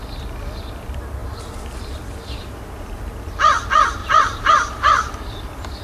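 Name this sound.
crow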